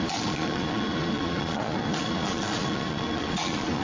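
Warner & Swasey 4A lever-head turret lathe running under power, a steady hum with a higher whine from its 40 hp drive and headstock. Several sharp metallic clunks and clicks break in as the headstock levers are worked, the loudest near the start and about three and a half seconds in.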